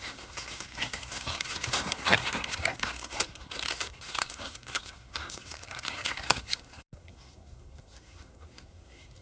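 A miniature bull terrier gnawing and tearing at a thick log, with bark and wood crunching and splintering in quick, irregular cracks. About six and a half seconds in it cuts off suddenly to a much quieter background with faint crunches of paws in snow.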